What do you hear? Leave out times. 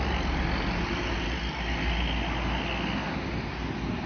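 Road traffic dominated by a heavy vehicle's engine running with a steady low rumble.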